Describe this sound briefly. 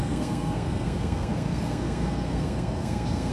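Steady low rumble inside a 500-series Shinkansen car as it slows to a stop along a station platform.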